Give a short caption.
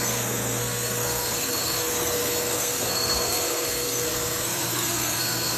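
Eureka Maxima vacuum cleaner running steadily, its floor nozzle being pushed over carpet, with a steady motor hum and whine.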